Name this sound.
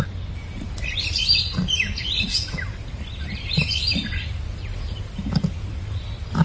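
bird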